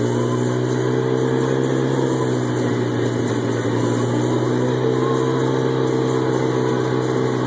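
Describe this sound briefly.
Polaris RZR side-by-side's engine running steadily while driving, its pitch rising and easing off a few times as the throttle changes.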